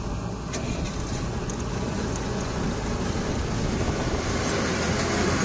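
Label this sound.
truck engine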